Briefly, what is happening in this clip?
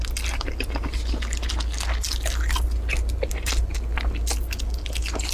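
Close-up eating sounds.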